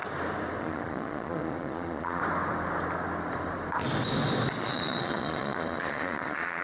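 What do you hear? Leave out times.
Table tennis ball clicking off rackets and the table in a rally, with many sharp ticks echoing in a large sports hall.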